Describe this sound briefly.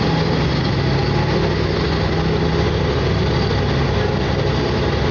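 Passenger train coaches rolling past a station platform: a steady, loud rumble of wheels on rail.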